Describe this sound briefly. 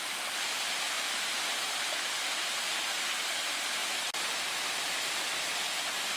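Waterfall.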